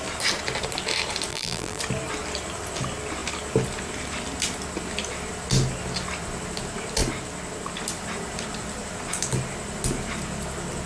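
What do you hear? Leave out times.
Close-miked eating of sauce-coated balut eggs: wet chewing, lip smacks and finger licking, broken by many scattered sharp clicks and taps.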